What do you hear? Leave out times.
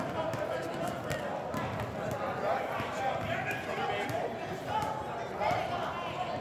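Basketball being dribbled on an indoor court, with a few short high sneaker squeaks, over continuous crowd and bench chatter echoing in a large gym.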